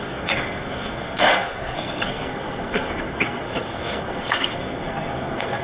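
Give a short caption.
Sharp, scattered clicks of ceremonial guards' metal-tapped shoe heels striking the stone plaza as they step and march.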